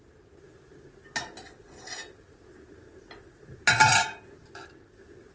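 Metal serving spoon clinking and scraping against china plates as rice is scooped and served: a few short clinks and scrapes, the loudest clatter about three and a half seconds in.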